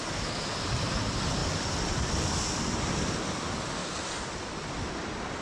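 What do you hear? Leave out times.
Ocean surf washing in over shoreline boulders: a steady rushing wash that swells and eases as the waves come in.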